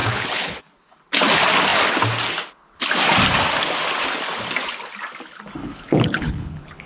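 Buckets of water poured into a galvanized steel stock-tank hot tub, three pours in a row, each a sudden splashing rush; the last one fades out slowly. There is a single knock near the end.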